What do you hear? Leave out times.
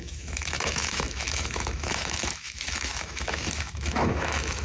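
Soft, crunchy dyed gym chalk blocks and chunks crushed and crumbled between bare hands: irregular crisp crunches and cracks amid a gritty, hissing crumble of powder.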